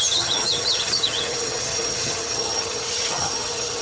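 Caged azulão (ultramarine grosbeak) singing a quick phrase of high, rapidly jumping notes in the first second and a half. Under it runs a steady electric-motor hum with a constant tone.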